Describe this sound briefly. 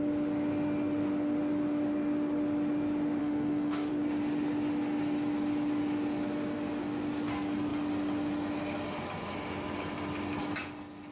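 Automatic twist brush-making machine running.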